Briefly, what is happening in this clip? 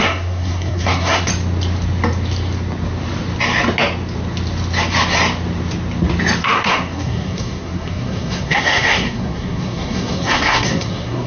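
Chef's knife cutting marinated beef into chunks on a wooden cutting board: irregular knocks of the blade against the board, over a steady low hum.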